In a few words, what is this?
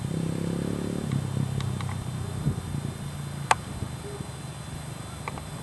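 dirt bike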